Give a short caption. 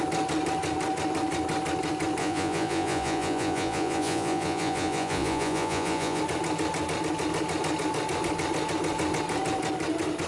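CNY portable embroidery machine stitching a design: a rapid, steady run of needle strokes over a motor whine that steps up and down in pitch now and then.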